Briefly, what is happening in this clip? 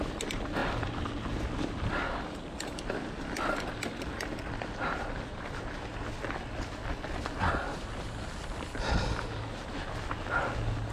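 Norco Sight A1 full-suspension mountain bike pedalled along a flat, dusty dirt trail: steady tyre noise on dirt with small clicks and rattles from the bike, and the rider breathing hard.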